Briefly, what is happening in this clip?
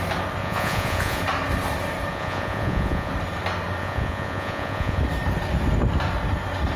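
Twin-shaft chicken waste shredder running: the electric motor and chain drive make a steady mechanical noise while the toothed blades crunch through chicken waste, with irregular sharp cracks.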